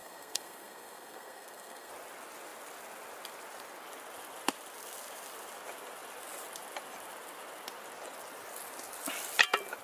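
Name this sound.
pie iron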